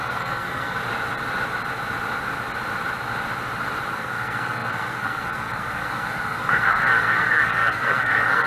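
A light single-engine propeller plane's piston engine and propeller droning steadily, heard from inside the cockpit. About six and a half seconds in, a louder, wavering sound joins in the upper range.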